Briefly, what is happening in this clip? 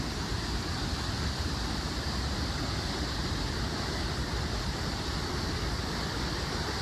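Large waterfall: a loud, steady rush of falling water that stays at one level throughout.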